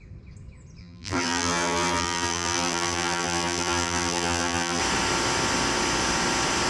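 An electric pressure washer's motor and pump kick on suddenly about a second in, when the trigger is pulled. The pitch rises briefly as the motor comes up to speed, then it runs loud and steady with a high whine, under a load of about 1,730 watts.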